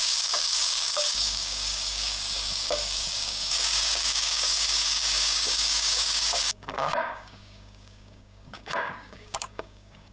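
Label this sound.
frying pan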